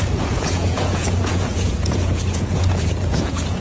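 Footsteps crunching on packed snow: a run of irregular short crunches over a steady low rumble.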